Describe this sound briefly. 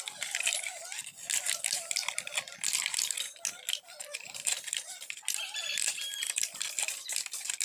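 Crackling, tearing rasps of adhesive tape being pulled off its roll and wound round a bamboo pole, with the plastic of a cut bottle crinkling; irregular crackles throughout.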